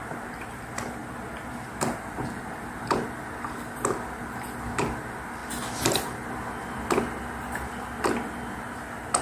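Ink bottle held upside down in an Epson L121 printer's ink tank, draining with a soft glugging click about once a second as air bubbles up into the bottle.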